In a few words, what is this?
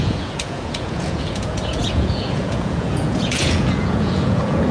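background noise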